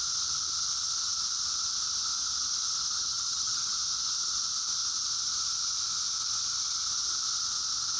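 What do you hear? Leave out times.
Dense chorus of 17-year Brood X periodical cicadas (Magicicada): a steady, unbroken high-pitched drone with a lower droning pitch beneath it, holding level throughout.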